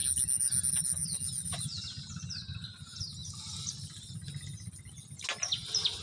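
Small birds calling in short, repeated downward-slurred chirps, over a steady high-pitched insect buzz and a low rumble that both cut off about one and a half seconds in. A few sharp clicks come about five seconds in.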